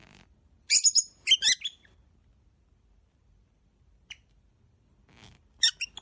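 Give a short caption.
Masked lovebirds (blue and cobalt mutations) giving short, shrill chirps and squawks in scattered clusters, with silences between.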